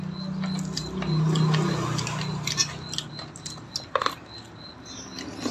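Eating at a table: small clicks of spoons and fingers on plates and chewing, with one sharper clink a little past three and a half seconds in. A low hum swells and fades in the first half.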